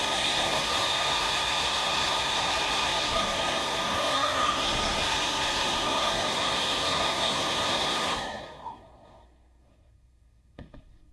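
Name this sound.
hair dryer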